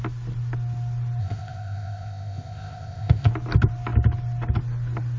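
Computer keyboard keys being typed: a few scattered keystroke clicks, bunched together past the middle, over a steady low electrical hum.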